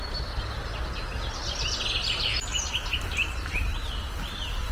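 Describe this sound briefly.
Songbirds singing in leafless spring woodland: many short chirping phrases.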